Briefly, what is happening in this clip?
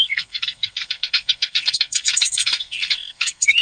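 Recorded songs of Eurasian golden orioles mixed with small Sylvia warblers ('fig birds'), played as a hunting lure call: dense chirping and warbling phrases with short breaks between them, and two stretches of rapid, even ticking.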